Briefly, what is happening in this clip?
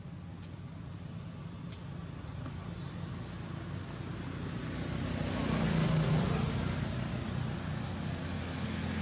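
Motor vehicles passing nearby.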